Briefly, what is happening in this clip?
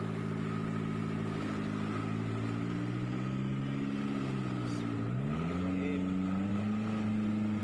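Toyota Avanza car engine driving a jet-drive longtail river boat, running hard. Its revs drop and climb back several times, holding steady in between.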